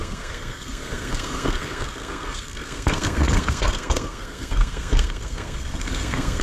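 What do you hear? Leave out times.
Mountain bike riding down a rough dirt trail: tyres rolling over dirt and rocks, the chain and bike rattling, with wind rumble on the camera's microphone.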